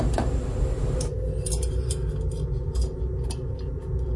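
Light metallic clicks and ticks from a Boeing 747 high-pressure shutoff valve's butterfly disc being rocked by hand, knocking in the play on its worn axle, over a steady low hum. That axle play is what probably kept the valve from closing fully.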